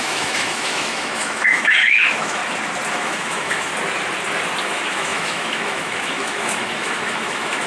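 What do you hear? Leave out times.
Steady rain hiss.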